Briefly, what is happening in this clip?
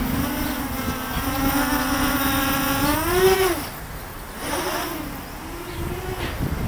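Micro 180-size quadcopter's brushless motors and propellers buzzing in flight. The pitch holds steady.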